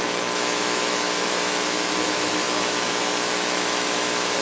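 A steady hiss with a faint hum underneath: continuous background noise of the hall and sound system, with no distinct drinking sounds standing out.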